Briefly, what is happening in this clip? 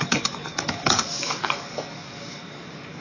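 Typing on a computer keyboard.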